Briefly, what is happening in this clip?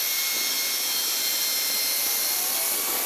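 Electric plunge router running at full speed, its bit carving into hardwood: a steady high whine over the hiss of the cut. The whine's pitch wavers slightly as the bit takes the load.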